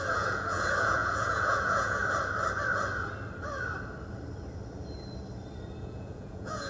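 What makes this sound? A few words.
bird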